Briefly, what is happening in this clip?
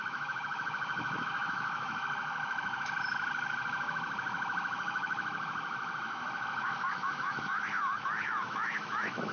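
Emergency vehicle siren sounding continuously over road noise.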